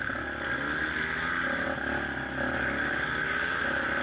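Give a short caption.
Off-road vehicle engine running continuously as it drives a rough dirt trail.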